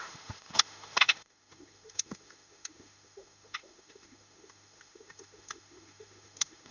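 LEGO plastic bricks clicking as pieces are handled and pressed together by hand: scattered short, sharp clicks, a few together about a second in and again near the end.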